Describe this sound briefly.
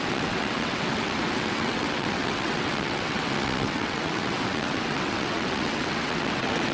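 The 56 m Augrabies waterfall on the Gariep River: a great volume of water pouring over the rock lip and crashing into the ravine below, a loud, steady rushing noise that does not let up.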